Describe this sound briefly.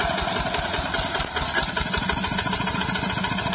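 Hand tractor's single-cylinder diesel engine running steadily under load in a rapid chugging rhythm as it drives cage wheels through flooded paddy mud.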